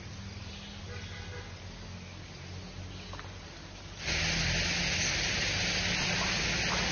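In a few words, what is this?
flowing water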